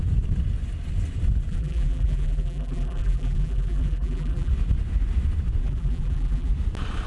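Kubota DC-70 combine harvester's diesel engine running steadily as it cuts rice, with wind rumbling on the microphone. About six and a half seconds in, the sound cuts to a tractor engine.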